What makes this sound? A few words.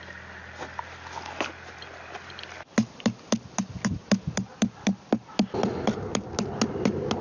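hammer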